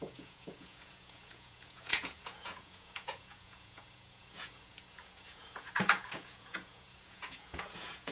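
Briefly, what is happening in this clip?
Small plastic and metal parts and hand tools clicking and clacking as an RC truck's rear axle carrier and wheel hub are handled and fitted.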